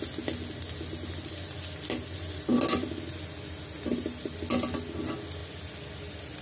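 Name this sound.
frying food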